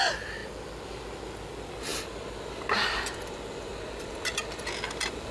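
A small camping gas lantern and its chain handled on a wooden table: light clicks and knocks, with two short squeaks and a brief hiss.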